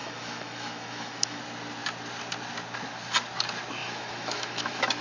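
A dog's claws clicking irregularly on wooden deck boards as it walks on a leash, a few scattered ticks, more of them in the second half, over a steady low hum.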